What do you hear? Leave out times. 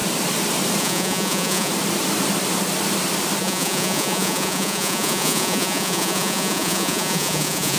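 Lockheed C-130 Hercules's four turboprop engines running, loud and steady inside the cargo hold with the rear ramp open.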